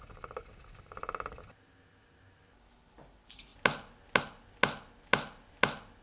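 Lids of small stainless-steel mesh watch-parts cleaning baskets pressed on one after another: five sharp metallic clicks about half a second apart. Before them, a cotton swab and pegwood scrub a small rusty movement part.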